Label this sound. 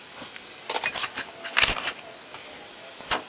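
handling noise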